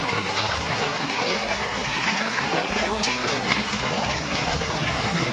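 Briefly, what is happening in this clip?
Fountain jets splashing steadily into the basin, with a low hum underneath.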